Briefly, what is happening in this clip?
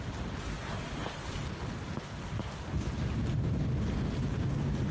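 Rain falling on a car's roof and windscreen, heard from inside the cabin.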